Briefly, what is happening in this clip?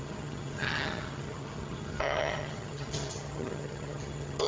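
Clinks and knocks of a stainless steel cup and its lid being handled at a kitchen counter.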